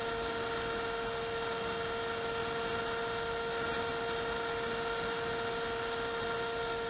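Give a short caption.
Electric motor and propeller of an AXN Clouds Fly foam RC plane in flight, heard from its onboard camera as a steady whine over light wind rush.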